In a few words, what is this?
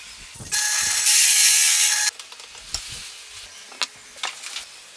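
drill press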